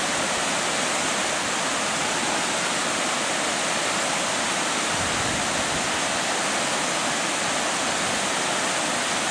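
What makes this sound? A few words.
waterfall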